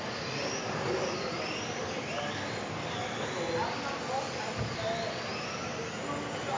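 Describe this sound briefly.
Several 1:10 electric RC touring cars racing, their motors whining up and down in pitch over and over as they accelerate and brake through the corners, over a hum of voices in the hall.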